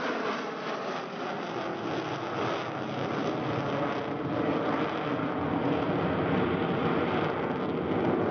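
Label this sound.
jet aircraft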